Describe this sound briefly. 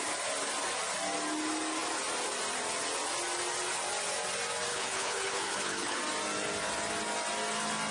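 Dodge Charger SRT Hellcat's supercharged V8 running steadily.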